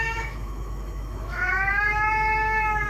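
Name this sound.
cat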